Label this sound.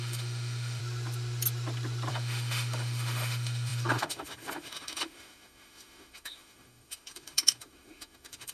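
wood lathe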